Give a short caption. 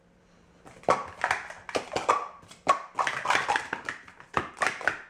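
Speed Stacks plastic cups clattering on a stacking mat as a 3-6-3 sport-stacking sequence is upstacked into pyramids and downstacked again. The sound comes as quick runs of light plastic clicks and clacks, in several bursts separated by short pauses.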